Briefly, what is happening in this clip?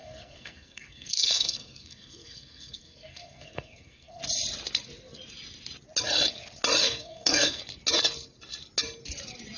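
Whole spices being dry-roasted and stirred in a hot, empty iron kadai: a run of short, sharp clinks and scrapes against the iron, bunched in two spells with quiet gaps between them.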